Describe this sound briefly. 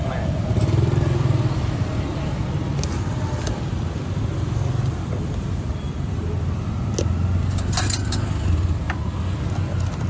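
Steady low rumble of road traffic with voices in the background, and light metallic clicks from a hand-held lime squeezer being worked.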